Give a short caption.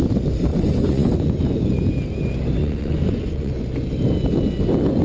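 Steady low rumble of a fishing boat's engine mixed with wind buffeting the microphone, with a faint wavering high whine over it.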